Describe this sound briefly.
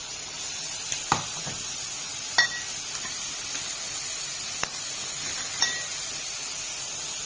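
Pork and long eggplant sizzling in a frying pan, a steady hiss, with a few sharp clinks and knocks of utensils against the pan.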